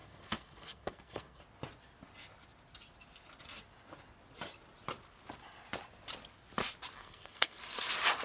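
Footsteps on stone paving, heard as scattered, irregular short knocks and scuffs, with the loudest near the end as the person walks back.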